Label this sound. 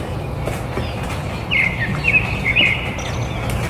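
chicken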